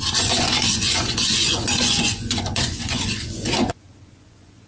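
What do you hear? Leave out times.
Water poured into a stainless steel bowl of instant coffee and sugar.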